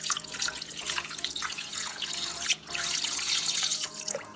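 Milk pouring in a stream into a stainless steel Thermomix mixing bowl, splashing into the liquid already in it. The pour breaks off for a moment about two and a half seconds in, then comes back louder and fades out near the end.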